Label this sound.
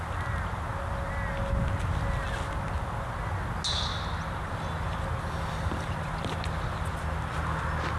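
golf club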